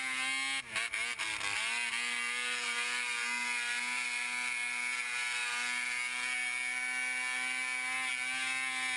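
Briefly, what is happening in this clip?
Arctic Cat snowmobile engine held at steady high revs as the sled skims across water.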